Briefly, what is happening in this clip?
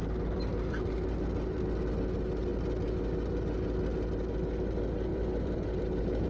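EMD GR-12 diesel-electric locomotive's two-stroke V12 diesel engine running steadily, heard from inside the cab with the train under way.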